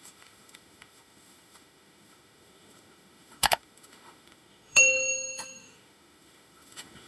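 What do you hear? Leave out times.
A steel hoe working the muddy bank of a rice paddy: small wet clicks and squelches.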